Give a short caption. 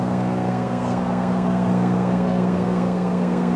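Federal Signal STH-10 fire siren sounding a steady tone that wavers slightly in pitch and slowly eases in level.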